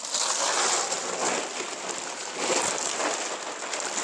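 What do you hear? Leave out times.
Thin clear plastic sheet crinkling and rustling as it is pressed by hand into wet textured plaster on a wall and pulled away again. The crackle is continuous and uneven.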